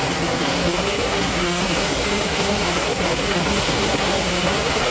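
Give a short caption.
A ferry's engine running with a steady, slightly pulsing low hum, over a continuous rush of wind and water as the boat moves.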